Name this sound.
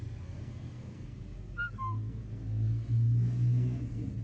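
vehicle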